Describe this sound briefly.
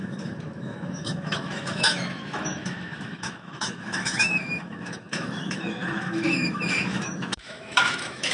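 Mechanical dinosaur skeleton puppets clicking and clattering irregularly as their jointed parts and cables move, over a steady low hum.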